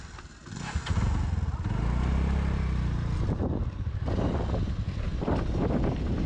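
Small 125 cc motorbike engine opened up from a standstill about a second in, then running steadily as the bike pulls away and picks up speed.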